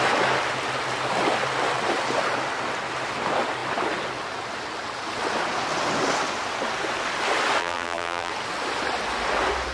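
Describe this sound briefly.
Ocean surf.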